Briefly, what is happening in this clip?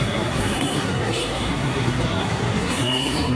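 Batter fritters sizzling as they deep-fry in a wok of hot oil, a steady hiss. Street traffic runs behind it, with short vehicle horn toots now and then.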